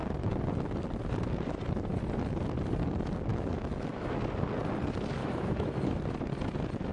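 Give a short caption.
Steady wind noise buffeting the microphone, mixed with the running engine and driving noise of a 2012 Arctic Cat Wildcat 1000 side-by-side on a dirt trail, heard from inside its open cab.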